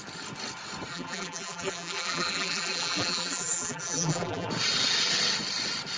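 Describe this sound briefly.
Turning tool cutting into a large wooden blank spinning on a wood lathe: a continuous hiss of shavings coming off, broken by many sharp clicks and knocks as the tool bites, rising and falling in loudness as the cut changes.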